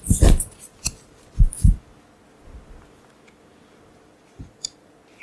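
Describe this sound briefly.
Handling noises.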